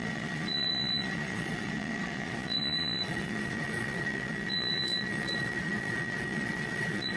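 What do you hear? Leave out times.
Pampered Chef Deluxe Air Fryer running with a steady fan whir and a faint high whine, while its control panel beeps.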